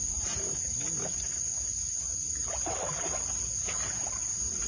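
Steady, high-pitched buzzing of insects over a low rumbling noise.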